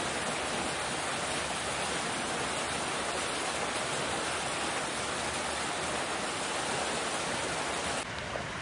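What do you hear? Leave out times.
Water pouring steadily from an inflow pipe into a concrete trout raceway, a constant rushing splash.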